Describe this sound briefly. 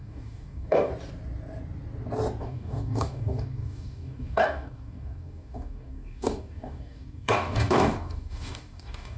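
Large steel tailor's shears cutting cotton cloth.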